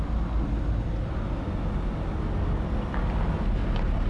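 Diesel engine of an Iveco truck converted into a personnel bus, running with a steady low rumble as the truck drives slowly up. A light tick sounds about three and a half seconds in.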